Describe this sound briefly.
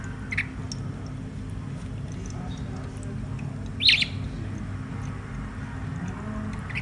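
Young budgerigar giving three short, high chirps.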